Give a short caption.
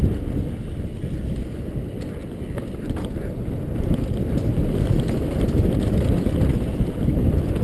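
Wind rushing over the camera microphone and the rumble of a mountain bike's tyres and frame over a dirt forest trail during a fast descent, swelling and easing with speed, with a few clicks.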